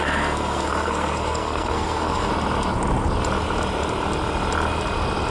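Motorcycle engine running steadily under way, with a constant low hum mixed with wind and road noise.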